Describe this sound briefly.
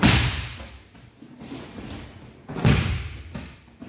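Bodies landing on padded dojo mats in aikido breakfalls.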